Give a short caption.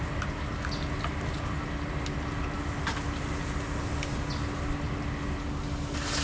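Steady wind rumble on the microphone.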